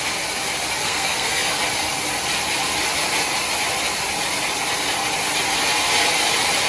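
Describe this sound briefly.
Large horizontal band sawmill running steadily as its blade cuts a slab lengthwise off a huge log.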